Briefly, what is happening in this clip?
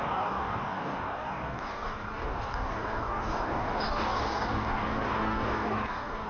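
Outdoor ambience: a steady hiss over a low rumble.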